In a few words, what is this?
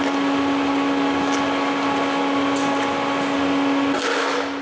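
welder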